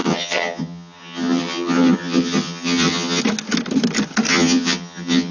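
Expanded-metal mesh and wet miner's moss matting being lifted and handled in a gold rocker box, with irregular clicks, scrapes and light rattles of metal and matting.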